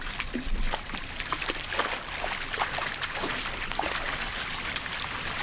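Water and live fish pouring from a canvas chute off a truck's tank into a pond: a steady gush of water with many small splashes as fish drop in.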